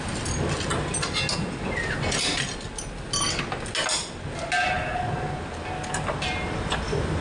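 Clicks and metallic clinks of A/C manifold gauge hose couplers and fittings being handled and connected to a truck's air-conditioning service lines, with a few brief hisses.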